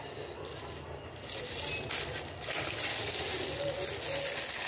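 Clear plastic packaging bag crinkling and rustling as a utensil is pulled out of it, louder from about two seconds in, with a couple of sharp crackles.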